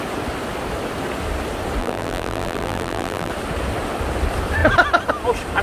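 Shallow mountain stream running over rocks, a steady rush of water. About five seconds in, a quick cluster of sharp splashes as someone wades in.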